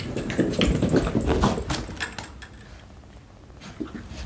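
Border terrier puppy making noise as it dashes about in play: a quick run of scuffs and clicks for the first couple of seconds, a quieter moment, then more near the end.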